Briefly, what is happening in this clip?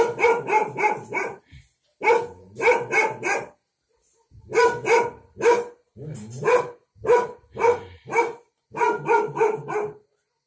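A dog barking repeatedly, in quick runs of three to five fairly high-pitched barks with short pauses between the runs.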